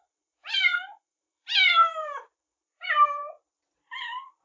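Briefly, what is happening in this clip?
Kittens meowing.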